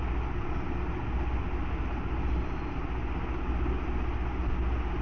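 Steady, fairly loud rumbling background noise with no distinct events in it.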